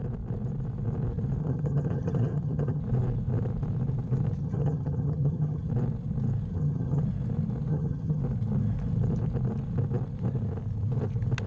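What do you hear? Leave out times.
Steady wind rumble buffeting the camera microphone over the hum of a road bike's tyres rolling on rough asphalt.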